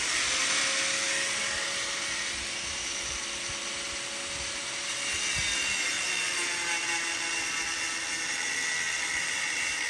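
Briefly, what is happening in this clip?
Northern Industrial angle grinder with a cutoff wheel cutting steel. The motor's pitch repeatedly sags and recovers as the wheel bites.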